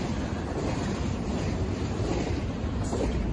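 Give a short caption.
Union Pacific double-stack intermodal freight train passing close at about 58 mph: a steady rumble of steel wheels on the rails.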